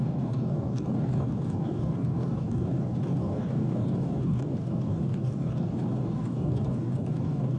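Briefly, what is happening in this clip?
Steady cabin noise of a Boeing 777-200 in cruise: an even, deep rush of engine and airflow that does not change.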